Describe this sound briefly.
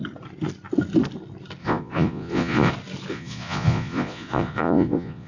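Wet fishing net being hauled in hand over hand over a wooden boat's side and dropped on the deck: irregular rustling, dripping and knocks.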